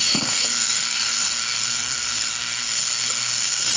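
MIG welding arc on aluminum from a Hobart IronMan 230 with a spool gun: a steady, nice and smooth hiss of spray transfer. The metal is hot from the previous bead, so the arc runs smooth without sputtering on the same settings.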